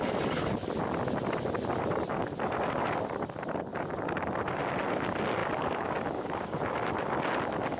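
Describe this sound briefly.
Sled sliding fast down a packed-snow run, its base hissing and scraping over the snow, with wind buffeting the microphone.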